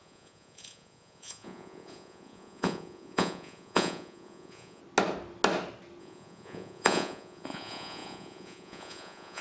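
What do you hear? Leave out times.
A hammer knocking on the cylinder of a Yamaha TDR250's two-stroke twin engine, working it loose from the crankcase during top-end disassembly.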